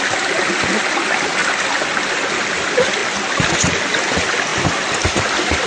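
Footsteps and soft thumps of hiking on a rocky forest trail, over a steady rushing background noise. The thumps come more often in the second half.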